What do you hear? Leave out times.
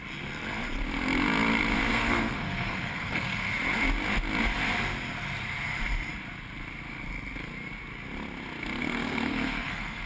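TM MX450Fi single-cylinder four-stroke motocross engine revving hard and backing off again and again as it is ridden at race pace, heard from the bike itself.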